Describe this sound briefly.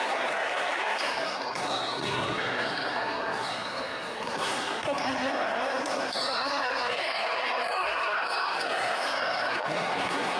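Futsal game play in a large echoing sports hall: many short squeaks of players' shoes on the court floor, the ball being kicked and bouncing, and players calling out.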